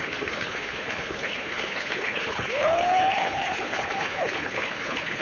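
A gym crowd and a team applauding steadily. About two and a half seconds in, someone lets out one long whistle over the clapping.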